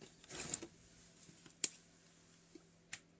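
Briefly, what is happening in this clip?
A person drinking from a clear plastic bottle.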